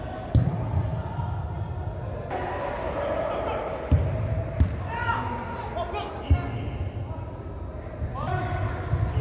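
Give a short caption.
Players shouting and calling to one another during an indoor soccer match, echoing in a large hall, with several sharp thuds of the ball being kicked.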